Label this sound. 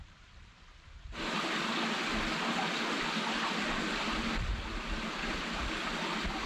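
stream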